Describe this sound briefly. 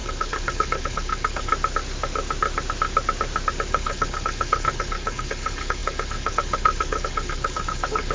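A 4x4 driving slowly over a rough track.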